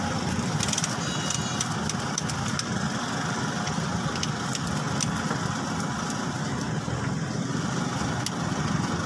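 A steady, engine-like mechanical drone runs in the background, with faint light metal clicks as a piston ring compressor is tightened around a piston.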